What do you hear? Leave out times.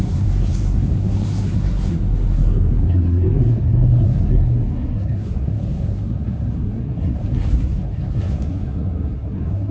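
Bus engine and road rumble heard from inside the passenger cabin.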